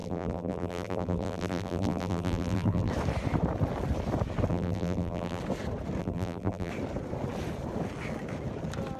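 Steady wind buffeting the camera's microphone, a dense low rumble with no break, and faint voices under it.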